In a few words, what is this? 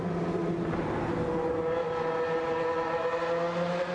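motorcycle engine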